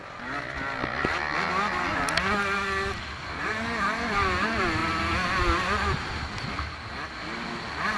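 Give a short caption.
Motocross bike engine revving hard and dropping back again and again as it is ridden round the track at race pace, heard from a camera mounted on the bike.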